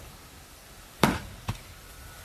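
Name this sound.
wood chopping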